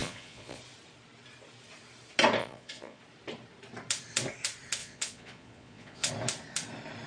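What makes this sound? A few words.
gas hob igniter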